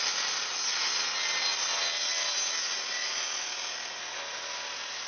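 Corded portable circular saw running and cutting across a 2x4 of framing lumber, a steady loud whine of the blade through the wood.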